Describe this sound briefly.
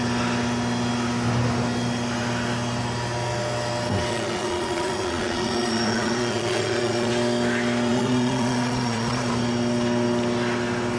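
Vectrax 6 x 18 inch surface grinder's three-phase spindle motor running with a steady hum.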